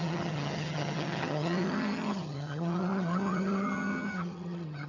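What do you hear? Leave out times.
Rally car engine revving hard on a gravel stage, its pitch climbing and dropping again and again as the driver works through the gears and lifts for the bends.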